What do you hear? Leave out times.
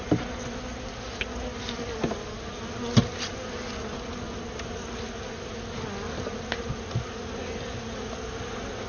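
Honeybees buzzing steadily as a hum from an opened hive.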